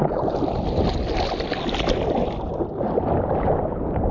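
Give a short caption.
Seawater washing and sloshing around a surfboard as the surfer lies on it paddling, close to the water, with wind rushing on the microphone.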